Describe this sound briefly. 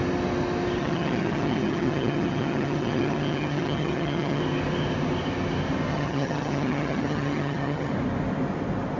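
JR 115 series electric train standing at the platform with its onboard equipment running: a steady machine hum with several held tones over a constant noise.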